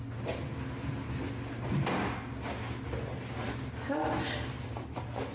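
A single short knock about two seconds in, over a steady low hum.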